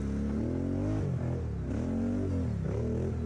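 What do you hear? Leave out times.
Quad bike (ATV) engine revving up and down over and over, its pitch rising and falling in waves.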